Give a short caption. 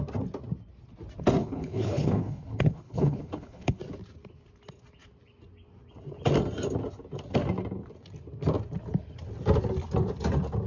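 Irregular knocks, bumps and bangs of furniture being handled, carried and loaded.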